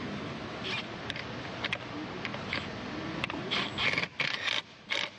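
A cordless power tool running in several quick bursts as it drives in the 10 mm bolt holding the power steering reservoir to its bracket, about three and a half seconds in. Before that, a few light metallic clicks and scrapes over a steady background hiss.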